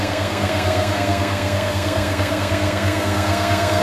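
Steady hum of a 1 kW VHF linear amplifier's cooling fan running while the amplifier sits idle, not transmitting, with a faint steady whine above the hum.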